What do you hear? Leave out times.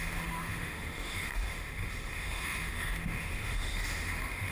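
Muffled rustling from a climber moving on an indoor climbing wall, picked up by a body-mounted camera, with a few light knocks of hands or shoes on the holds over a steady low hum.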